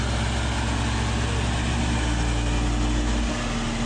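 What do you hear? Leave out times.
Tata LPK 3118 tipper truck's diesel engine labouring under load as the truck climbs a dusty road, its pitch shifting up and down.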